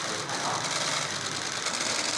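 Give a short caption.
Many camera shutters firing in rapid, overlapping bursts, a dense clatter of clicks from press photographers shooting a posed handshake.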